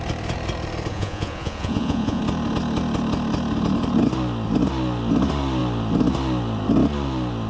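2009 GasGas 300 two-stroke single-cylinder enduro engine running, first steadily, then from about three and a half seconds in blipped with a quick series of short throttle revs, about two a second.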